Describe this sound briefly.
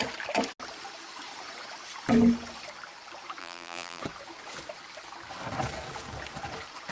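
Water trickling, with many scattered clicks and knocks.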